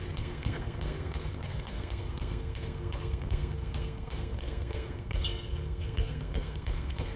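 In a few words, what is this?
clicks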